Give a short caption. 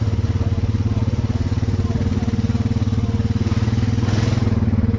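Honda Rubicon 520 ATV's single-cylinder engine running steadily while riding through mud.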